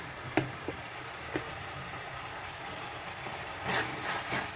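Bitter gourd gojju sizzling steadily in the pan, with a few light clicks of a metal spoon, then a louder scrape of the spoon against the pan about four seconds in as stirring begins.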